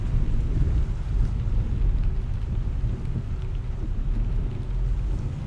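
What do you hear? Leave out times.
Steady low rumble of a car driving slowly on a rain-soaked street, heard from inside the car, with a few faint ticks of rain on the windscreen.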